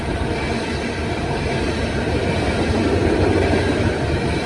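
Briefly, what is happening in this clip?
Covered hopper cars of a freight grain train rolling past at speed: a steady rumble and clatter of steel wheels on the rails that swells and eases as the cars go by.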